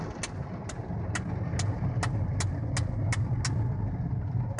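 Automatic tunnel car wash heard from inside the car: a steady low rumble of the wash machinery with cloth and spray scrubbing over the body, and a regular train of sharp clicks about twice a second.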